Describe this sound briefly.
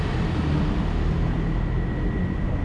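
City road traffic: cars passing in a steady rumble of engine and tyre noise.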